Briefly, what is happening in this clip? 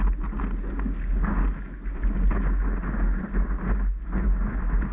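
Water rushing and spraying past a surfboard-mounted camera as the board rides a breaking wave, with wind buffeting the microphone in a steady, heavy rumble.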